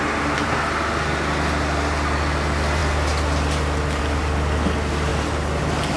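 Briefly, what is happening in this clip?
A boat's inboard engine running steadily at idle, heard from inside the cabin as a low, even hum.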